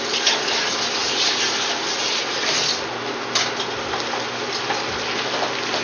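Pork belly pieces sizzling steadily in a frying pan with soy-sauce marinade, with a few light clicks of wooden chopsticks turning the meat, the sharpest about three and a half seconds in.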